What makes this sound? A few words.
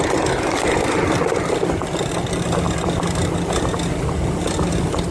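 traffic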